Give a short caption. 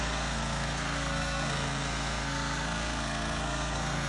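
A small engine running steadily.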